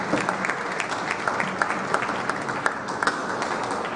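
Spectators clapping in a thin, scattered round of applause for the match-winning point.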